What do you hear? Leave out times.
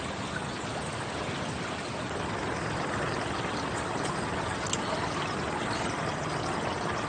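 Steady trickling and rushing of swimming-pool water.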